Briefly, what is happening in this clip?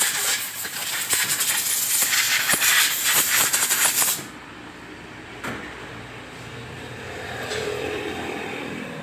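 A Honda CD 70's drive chain being scrubbed clean of caked mud.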